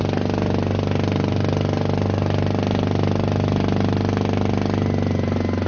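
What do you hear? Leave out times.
Engine of a motorized outrigger boat (bangka) running steadily under way, with a fast, even beat.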